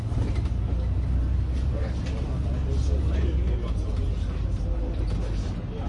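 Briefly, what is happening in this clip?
Inside a moving Volvo B5LH diesel-electric hybrid double-decker bus: steady low engine and road rumble with rattles from the body, and indistinct voices of passengers underneath.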